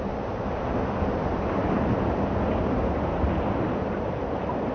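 Steady low rumbling noise with no distinct events.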